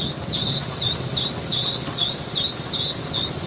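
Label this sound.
concrete mixer truck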